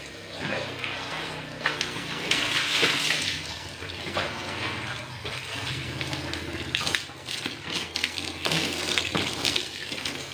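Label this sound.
water splashing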